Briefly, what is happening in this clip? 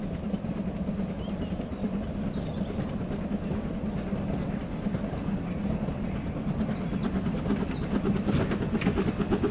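Small narrow-gauge steam locomotive hauling coaches as it approaches, its low running rumble and wheel noise growing steadily louder.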